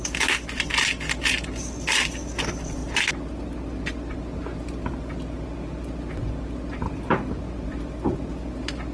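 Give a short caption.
A wooden spatula mashing avocado and boiled egg in a glass mug, knocking against the glass in quick, regular strokes.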